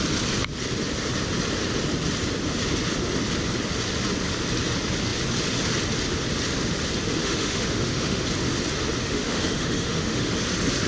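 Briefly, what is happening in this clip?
Steady rush of a mountain stream running over rocks and small cascades.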